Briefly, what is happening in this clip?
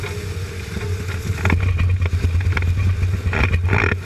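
Jeep Cherokee XJ's engine running low under the chassis, its drone rising and falling with the throttle as it crawls a muddy trail. Frequent knocks, clunks and rattles come from the lifted suspension and tyres working over the ground and through puddles.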